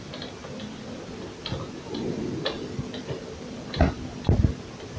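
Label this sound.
screwdriver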